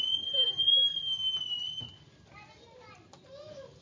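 A child's long, high-pitched shriek that rises and is then held for about two seconds, followed by children's voices.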